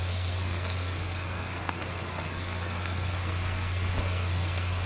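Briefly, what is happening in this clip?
Insects chirping high up in an evenly repeating pulse, over a steady low hum.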